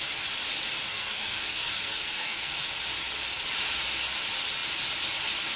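Tomatoes and potato pieces frying in hot oil in a steel pan over a wood fire: a steady sizzling hiss that swells slightly around the middle.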